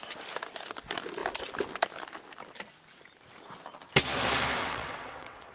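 Rustling and scattered clicks of people moving through dry grass and brush. About three and a half seconds in, a single loud mortar shot: a sharp bang followed by a long rolling echo that fades over about two seconds.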